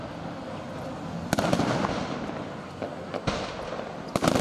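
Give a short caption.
Aerial fireworks shells bursting.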